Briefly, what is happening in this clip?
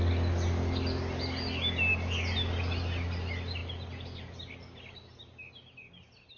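Quick, high bird chirps over a steady low drone.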